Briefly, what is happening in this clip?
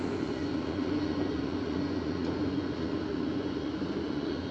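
Electric motors and gears of a Huina radio-controlled toy wheel loader whining steadily as it drives and works the bucket.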